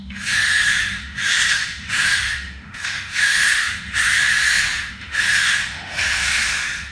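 Small geared DC drive motors of a hand-built RC car whirring and grinding in about eight short bursts, each under a second, as it is driven in spurts.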